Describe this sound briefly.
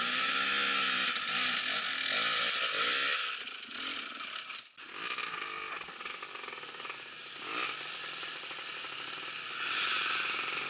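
Off-road dirt bike engine revving up and down in uneven bursts as the bike climbs a rocky trail.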